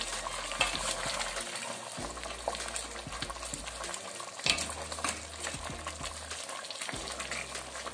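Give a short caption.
Meat stock with dried fish bubbling at the boil in a steel pot while being stirred with a spoon, with a few sharp knocks of the spoon against the pot.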